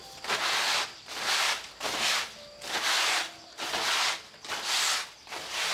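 Long straw broom sweeping a concrete floor in steady strokes: about eight brisk swishes, a little more than one a second.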